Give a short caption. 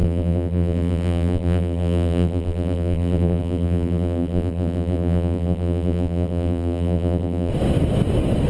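Wind rushing over a helmet-mounted GoPro during a fast downhill mountain-bike run, with the bike's tyres and frame rattling over a dirt and rocky trail.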